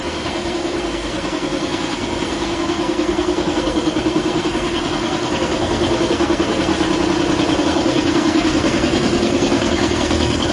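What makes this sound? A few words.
engine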